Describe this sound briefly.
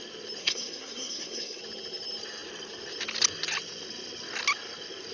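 Scattered small clicks and taps, about ten of them, as the plastic extruder housing, its screws and a hex key are handled during disassembly, over a steady faint high whine.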